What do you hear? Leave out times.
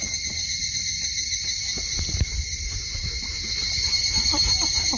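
A steady, high-pitched chorus of insects shrilling, with a fast pulsing texture, swelling and easing a little at times. A few sharp knocks stand out over it.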